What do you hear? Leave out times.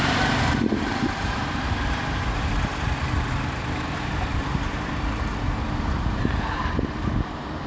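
Electric tubular motor of an outdoor roller blind humming steadily as it lowers the blind.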